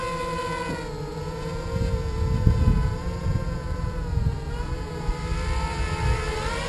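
Small HK 250 quadcopter's brushless motors and propellers running in a steady whine that wavers up and down in pitch as the throttle is worked to hold a hover, rising near the end. Low rumbles of wind buffet the microphone.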